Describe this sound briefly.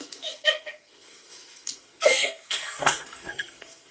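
People laughing and chuckling in short bursts, with quieter gaps between them.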